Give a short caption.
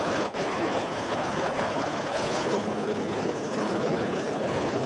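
Semi truck's diesel engine idling close by, a loud, steady rumble.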